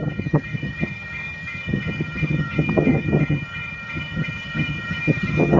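Wind buffeting the microphone in gusts, with a distant TasRail locomotive's multi-note horn held as one steady chord and fading away about three and a half to four and a half seconds in.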